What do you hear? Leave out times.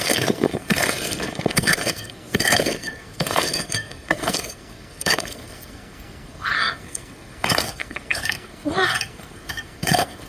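Sharp clinks and knocks of hard objects striking one another.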